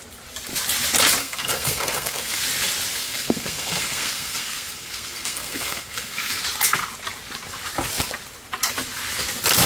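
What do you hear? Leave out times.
Irregular crackling and snapping of dry twigs and brush, with rustling between.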